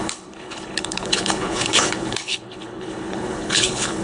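A small plastic battery box being handled and pulled open by hand, a few sharp plastic clicks over light rubbing.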